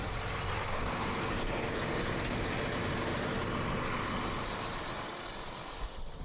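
Farm tractor engine running with a steady hiss over it while its hydraulics fold the grain cart's auger down into transport position. The sound eases briefly about a second before the end.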